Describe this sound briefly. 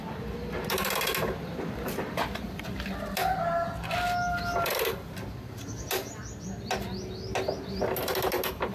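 Hand tools clicking and clinking on a motorbike's metal frame as parts are worked on, with scattered knocks and a few longer runs of rapid clicks. Birds chirp now and then in the background.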